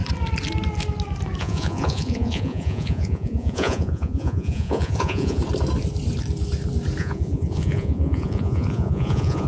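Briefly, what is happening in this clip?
Cats chewing and crunching small raw fish, with scattered wet clicks and bites.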